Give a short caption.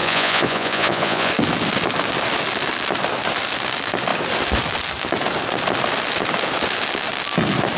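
Fireworks going off.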